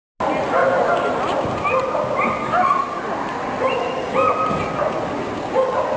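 Border collie barking repeatedly while running an agility course, with a person's voice alongside; the sound cuts in abruptly about half a second in.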